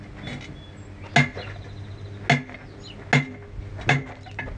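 Four sharp metallic clanks, about a second apart, each with a short ring. They come from the steel tire bar of a homemade tire changer as it is cranked around the rim to lever a heavy truck tire's bead off.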